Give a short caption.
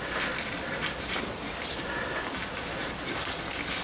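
Rustling and crinkling of hands working twine and a cardboard-and-tape blade cover on a tabletop, with a few light clicks.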